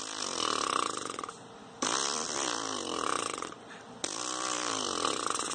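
A brass player buzzing his bare lips, without a mouthpiece, three times. Each buzz glides down in pitch as the lips go from tight to loose: a warm-up and relaxation exercise for the lips and cheeks.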